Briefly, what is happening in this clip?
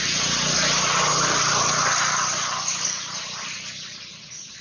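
A passing engine.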